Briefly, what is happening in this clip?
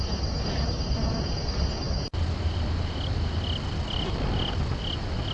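A chorus of insects such as crickets.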